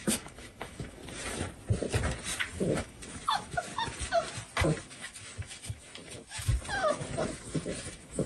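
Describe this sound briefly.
Fox red Labrador puppies, about four and a half weeks old, whimpering faintly.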